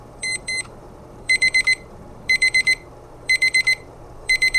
Sound effects > Objects / House appliances
ALRMClok-Blue Snowball Microphone, CU Travel Alarm Clock, Beeping In Various Intensities, Speeds Nicholas Judy TDC
A travel alarm clock beeping in various intensities and speeds.
alarm, beeping, Blue-brand, Blue-Snowball, clock, intensities, speeds, travel, various